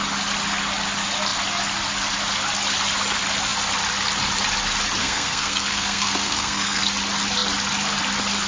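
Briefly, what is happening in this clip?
Scrap-metal sculptured fountain running: water streaming off the edges of its corrugated metal roof and splashing into the water of its round basin, a steady, even patter. A steady low hum sits underneath.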